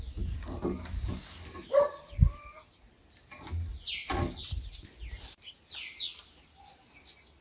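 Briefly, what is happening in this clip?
Wooden boards knocking and scraping as they are handled. There are irregular knocks.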